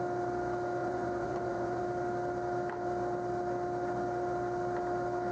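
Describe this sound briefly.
Steady electrical mains hum: an unchanging drone with a pitch and its overtones, at even level throughout.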